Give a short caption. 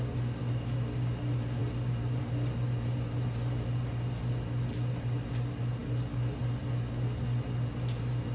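1953 Hobart 20-quart stand mixer running steadily with a loud, even motor hum. Its dough hook is turning flour and water together into pizza dough.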